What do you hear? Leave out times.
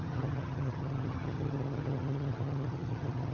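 Classic Cadillac V8 engines idling steadily, a loud even low hum.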